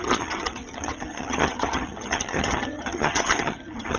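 Thin plastic shopping bag rustling and crinkling as it is handled, a quick irregular run of crackles and taps.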